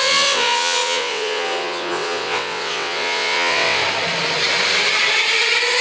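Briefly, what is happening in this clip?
2011 Formula One cars' 2.4-litre V8 engines running at high revs as they pass, the pitch climbing through each gear and dropping back at every upshift.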